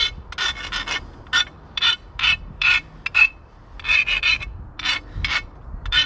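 Hand file scraping across the cut end of a 1/2-inch steel EMT conduit, about two short strokes a second with a brief pause near the middle: deburring the saw-cut rim so a set-screw coupling will slip on.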